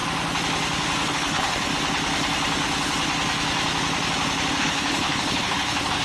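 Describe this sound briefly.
Band sawmill running steadily as its blade cuts lengthwise through a large log: a steady machine drone with the hiss of the saw in the wood.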